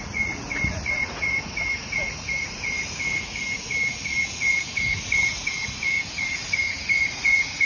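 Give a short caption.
Scissor lift's descent alarm beeping as the platform lowers.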